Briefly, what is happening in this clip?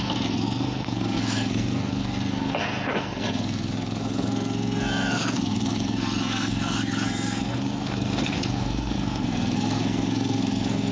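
A small tracked mini excavator's engine running steadily while its hydraulic arm digs into a pile of soil, the engine note shifting slightly under load.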